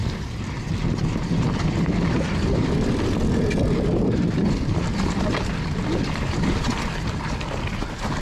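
Mountain bike riding along a dirt trail: a steady rumble of tyres over the ground, with clicks and rattles from the bike, swelling louder through the middle.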